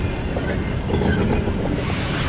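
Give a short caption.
Freight train cars rolling past, a steady rumble with the clickety-clack of wheels on the rails.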